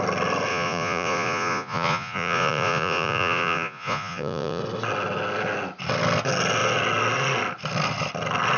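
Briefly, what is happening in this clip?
Pug growling over a squash it is eating as a hand pets its head.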